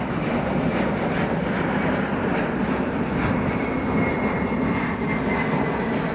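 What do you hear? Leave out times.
Loud, steady jet engine noise from a Boeing 747 coming in to land.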